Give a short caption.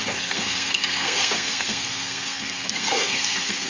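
Potatoes, sliced tomatoes and onions sizzling steadily as they fry in oil in a pot, stirred with a slotted metal spoon whose scrapes and clicks against the pot come through at intervals.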